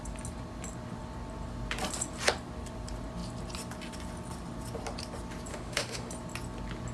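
A cat at play knocking a cardboard tube about on carpet: a brief rustle about one and a half seconds in that ends in a sharp tap, and another light tap about five and a half seconds in. A faint steady hum runs underneath.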